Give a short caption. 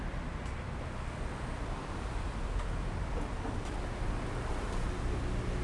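Steady road and engine noise of a moving car, heard from inside the cabin.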